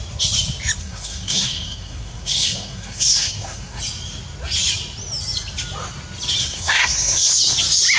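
Short, high animal chirps repeating roughly once a second, then a louder, shrill macaque screech starting about seven seconds in.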